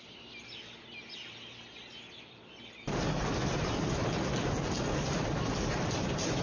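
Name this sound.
waterfall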